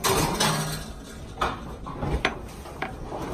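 Wire oven rack sliding on its metal runners and a baking pan set down on it: a few metallic scrapes and clinks.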